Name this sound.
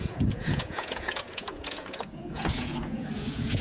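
paint can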